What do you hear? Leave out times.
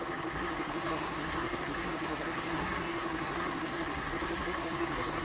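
Vehicle engines idling steadily, with a constant droning tone underneath.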